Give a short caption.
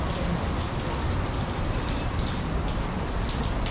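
Steady rain falling, with many sharp drops splashing close by, over a steady low rumble.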